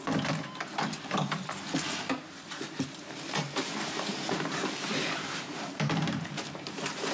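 A door being opened and handled, with a run of clicks, knocks and rustling, and a sharper knock about six seconds in.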